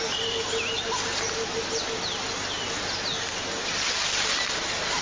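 Tropical woodland ambience: scattered short bird chirps over an evenly pulsing note, with a hissing insect-like buzz coming in about four seconds in.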